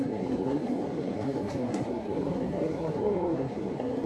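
Appenzeller Bahnen electric train heard from the driver's cab, running steadily along the line with a steady rumble of wheels on rails. A few faint clicks come about a second and a half to two seconds in.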